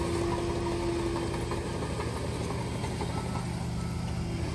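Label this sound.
bulldozer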